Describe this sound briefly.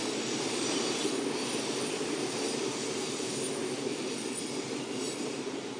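Freight train of container wagons rolling past, a steady noise of wheels on rail.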